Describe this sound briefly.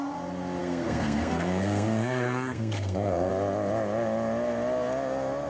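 Rally cars passing one after another at speed, engines revving hard up through the gears and dropping back on each shift and lift, loud throughout.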